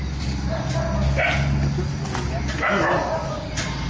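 Two short animal calls, barks or grunts, about a second and a half apart, over a steady low hum.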